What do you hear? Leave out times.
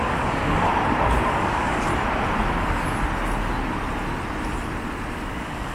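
Shallow stream water rushing steadily over a rocky bed.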